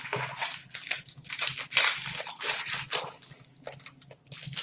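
A trading-card pack's wrapper being torn open and crinkled by hand, in irregular rustling bursts that are loudest around two seconds in.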